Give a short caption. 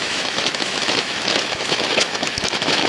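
Strong wind buffeting the camera microphone: a loud, steady rough rush full of crackles and pops.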